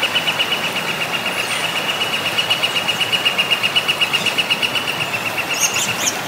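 A high, rapidly pulsed trill, an animal's call held at one pitch, stopping about six seconds in, with a few brief higher chirps just before it ends.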